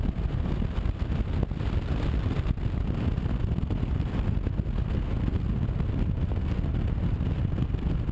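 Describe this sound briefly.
Steady wind rumble on the microphone and road noise from a Honda CB500X motorcycle riding at speed, with the engine running underneath.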